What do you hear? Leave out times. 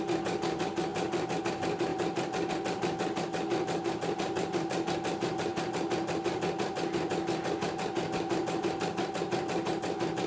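A CNY portable computerised embroidery machine stitching a design on a test run: a rapid, even rhythm of needle strokes over a steady motor hum, with the hoop carriage stepping the fabric along.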